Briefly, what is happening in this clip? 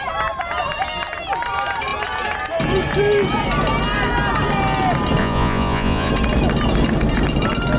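Many overlapping voices of spectators and players shouting and calling out during a girls' lacrosse game, with no single clear talker.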